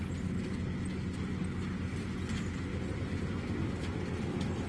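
Engine of a small rice-hauling farm tractor running steadily as it moves, heavily loaded with sacks of harvested rice.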